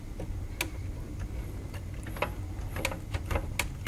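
Scattered sharp plastic clicks and ticks, about half a dozen and more of them in the second half, from a hand working the laser pickup mechanism of a Sony CDP-611 CD player to check that the laser sled is not stuck.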